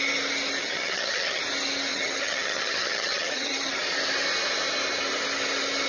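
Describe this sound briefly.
Handheld hair dryer blowing steadily onto wet acrylic pour paint: a constant rush of air over a steady motor hum.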